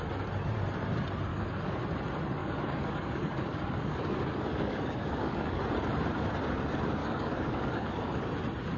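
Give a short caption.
Heavy rain beating steadily on a pickup truck's roof and windows, heard from inside the closed cab as an even hiss.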